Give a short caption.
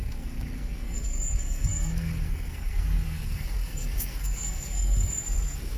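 Inside a car moving slowly through a flooded street: a steady low rumble of engine and tyres in the water, with the traffic around it.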